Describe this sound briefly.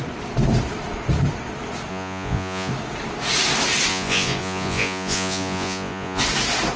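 Packing for a Blue Star split air conditioner's indoor unit being handled: the cardboard carton and the foam-capped, plastic-wrapped unit bump and slide.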